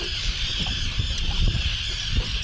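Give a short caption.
A large flock of seabirds calling over the water, many short high calls overlapping without a break, over a low rumble.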